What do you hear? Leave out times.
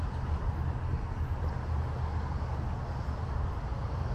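Steady outdoor background noise.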